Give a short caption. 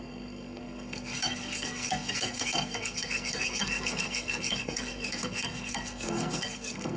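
Wire whisk stirring dry flour and sugar in a plastic bowl, the metal wires scraping and clicking against the bowl in spells.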